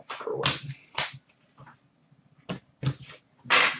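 Trading cards being handled and set down on the counter: a string of short taps, slaps and brief slides of card stock, the loudest slap a little before the end.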